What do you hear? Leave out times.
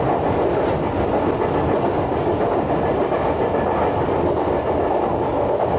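Meitetsu 6800 series electric train running along the line: steady wheel-on-rail running noise with the clickety-clack of wheels over rail joints, heard from inside the train.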